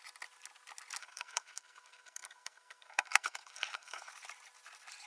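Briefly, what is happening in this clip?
Scattered clicks and short scrapes of laparoscopic needle holders being handled and worked during suturing, sped up fivefold.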